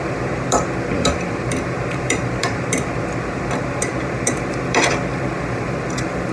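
A metal fork clicking and scraping against a plate as food is picked apart: about a dozen irregular light clicks, the loudest a little past the middle.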